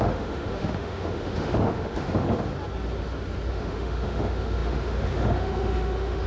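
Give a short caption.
Steady low rumble of a moving vehicle heard from inside.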